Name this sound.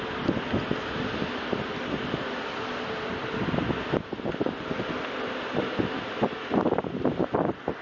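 wind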